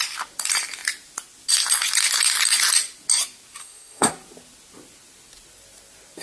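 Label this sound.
spoon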